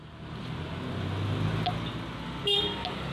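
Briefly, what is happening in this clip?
A motor vehicle passing on a small road.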